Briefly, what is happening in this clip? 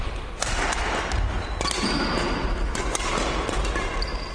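Badminton rally: rackets striking the shuttlecock in sharp, irregular smacks, mixed with players' footsteps on a wooden gym floor, echoing in a large hall.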